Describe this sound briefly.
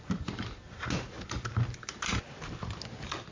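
Rubber bands being stretched and snapped around two-part plaster slip-casting molds, with the molds handled on a table: scattered sharp snaps and taps.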